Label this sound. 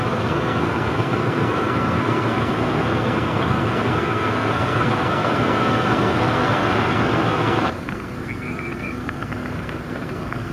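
engine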